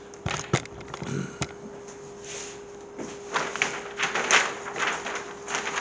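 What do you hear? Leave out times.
Large paper plan sheets rustling and crinkling in irregular bursts as they are handled and laid out on a wooden table, over a steady hum.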